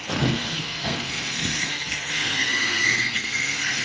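Steel floor grating being cut: a steady hissing cut that takes on a high metallic screech about two seconds in.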